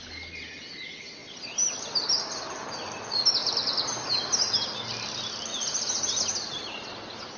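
Songbirds singing outdoors: a run of high chirps and fast trills from about one and a half seconds in until near the end, over a steady background hiss.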